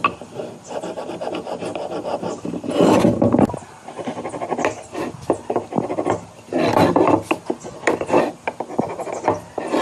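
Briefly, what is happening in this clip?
Hand work on wood: scraping and rubbing strokes with scattered knocks and taps.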